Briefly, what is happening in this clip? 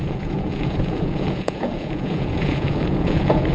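Wind buffeting and rolling rumble on the microphone of a camera carried on a mountain bike being ridden hard, with a few light knocks and rattles.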